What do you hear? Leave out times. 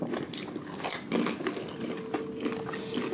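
Two people eating panipuri and papdi chaat: the crisp fried puri shells and papdi wafers crunch as they are bitten, with chewing and wet mouth sounds in between.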